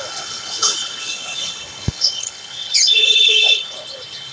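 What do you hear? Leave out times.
Small caged birds chirping and twittering.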